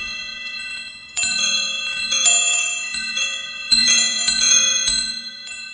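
Tinkling chime tones, several high notes struck together in small clusters about a second apart and ringing on, dying away near the end.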